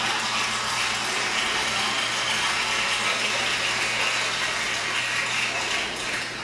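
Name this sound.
applause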